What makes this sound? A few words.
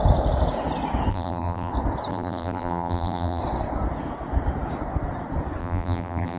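birds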